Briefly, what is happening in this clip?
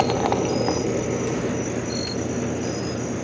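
Night insects chirping.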